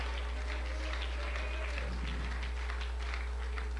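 Steady low electrical hum on the recording, with faint voices and scattered claps from the congregation behind it.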